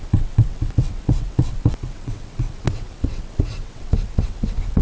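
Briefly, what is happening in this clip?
Colored pencil strokes scratching on drawing paper in quick back-and-forth shading strokes.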